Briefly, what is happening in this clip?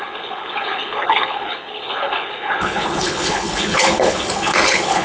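Wooden spatula stirring a gongura mixture in oil in a frying pan, scraping and knocking against the pan.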